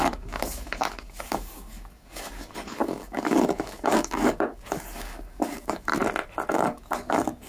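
Zipper of a fabric-covered storage case being worked open in short, irregular tugs and rasps, sticking where the lining fabric has caught in it, with the fabric rubbing and rustling.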